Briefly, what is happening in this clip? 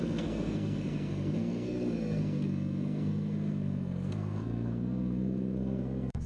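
A car engine running steadily at idle, with several short revs.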